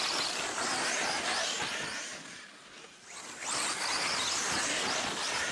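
Radio-controlled off-road car driving fast over a dirt track, its motor whining up and down in pitch over the noise of its tyres. It passes by twice, dipping in between.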